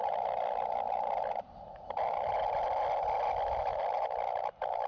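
Power line interference heard through an Elecraft KX2 HF transceiver's speaker on 40 metres: a steady rushing noise squeezed into a narrow band of audio, which drops out for about half a second near the middle and again for an instant near the end. The noise is from the overhead power lines and is worst under them; the owner places its source on a pole along the line.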